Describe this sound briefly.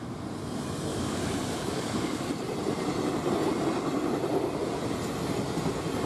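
Train running through a station.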